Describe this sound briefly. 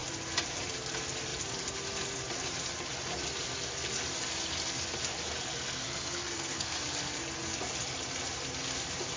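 Tofu and mixed vegetables sizzling in a hot wok while a spatula stirs and tosses them.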